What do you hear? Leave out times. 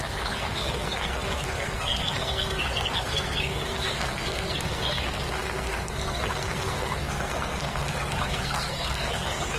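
Stream water rushing and splashing over rocks in a steady flow, with birds chirping here and there.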